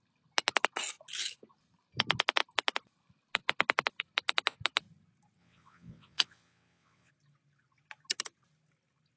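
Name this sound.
clicking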